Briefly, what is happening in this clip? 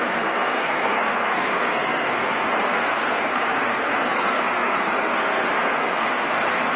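Steady rain falling on a roof: an even, unbroken hiss.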